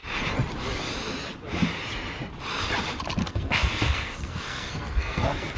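Steady rushing noise of wind buffeting the microphone and sea around an offshore fishing boat, rising and falling in strength.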